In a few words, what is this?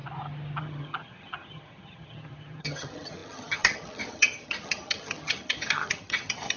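clicks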